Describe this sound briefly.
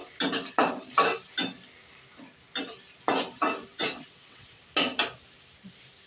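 Long metal spatula scraping and clanking against an aluminium kadhai while stirring onions frying in oil.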